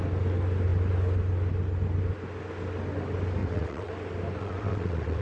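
The tour boat's engine running with a steady low drone while under way. The level dips briefly about halfway through.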